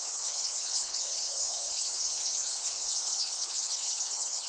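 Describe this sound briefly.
Forest ambience: a steady high-pitched insect chorus, with scattered small bird chirps and calls throughout.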